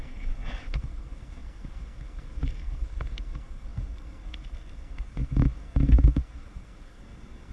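Wind buffeting the camera's microphone: an uneven low rumble, with scattered clicks and knocks of the camera being handled and a louder bump about six seconds in.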